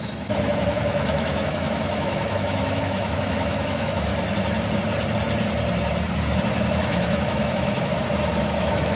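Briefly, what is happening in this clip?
Metal lathe running, its cutting tool turning down a steel axle shaft and peeling off steel chips, over the steady drone of the lathe's motor and gears.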